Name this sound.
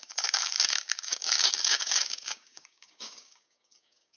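foil wrapper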